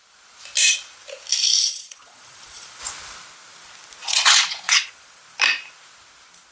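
Glass and cardboard handling on a glass table: a sharp clink about half a second in, then flaky sea salt poured from its cardboard box into a glass jar with a soft grainy hiss. Several more knocks and rustles follow as the box and a wooden pepper mill are moved.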